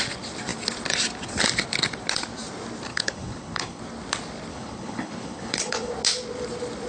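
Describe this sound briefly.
Battery and plastic back cover being fitted by hand into a Lenovo A6000 smartphone: a run of sharp plastic clicks and scrapes.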